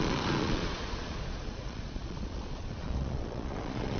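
Small surf breaking and washing up the sand at the water's edge, with wind buffeting the microphone.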